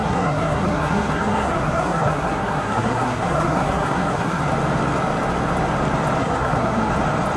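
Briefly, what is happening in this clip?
Steady engine hum and road noise of a moving car, heard from inside its cabin.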